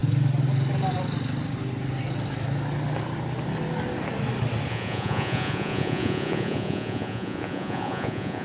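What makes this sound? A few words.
vehicle engine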